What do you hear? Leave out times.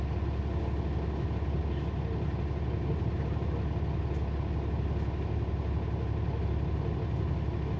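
A NABI transit bus's Cummins ISL9 diesel engine running steadily at an even speed, heard from inside the bus, with a low drone and no revving.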